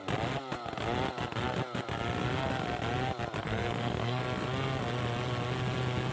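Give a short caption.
Stihl 070 two-stroke chainsaw running at high revs while ripping lengthwise along a squared timber. The engine pitch wavers up and down under load.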